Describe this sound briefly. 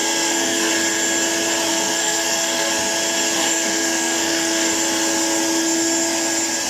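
1984 Hoover Compact S3196 cylinder vacuum cleaner running steadily while its floor tool is pushed over carpet.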